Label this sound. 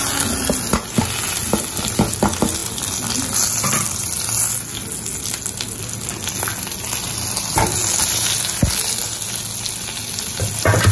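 frying food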